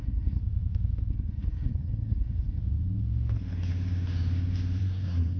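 CFMOTO ZForce 950 HO EX side-by-side's V-twin engine running at low trail speed, a steady low rumble. About halfway through, the engine note changes and settles into a steadier, more even hum.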